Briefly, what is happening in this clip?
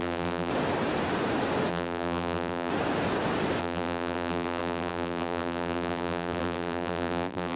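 Waterfall and mountain stream cascading over rock steps, a steady even rush of water.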